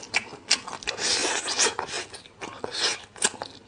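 Close-miked eating: marrow being sucked and slurped from a braised bone in several wet, hissing slurps, with sharp lip smacks and clicks between them.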